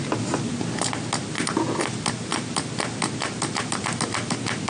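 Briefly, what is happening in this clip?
Cap of a small Yves Rocher day-cream container being turned by hand.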